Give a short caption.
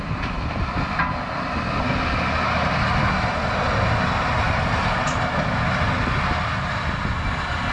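John Deere 7610 tractor's diesel engine running while working, its note shifting several times as the load changes, with a thin steady whine at times.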